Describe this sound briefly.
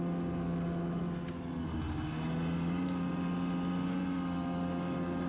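Snowmobile engine running under way across snow at a steady pitch.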